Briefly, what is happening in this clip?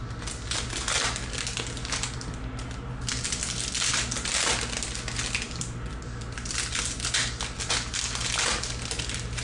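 Foil wrappers of Upper Deck Artifacts hockey card packs crinkling and tearing as the packs are handled and opened, with scattered sharp crackles and clicks. A steady low hum runs underneath.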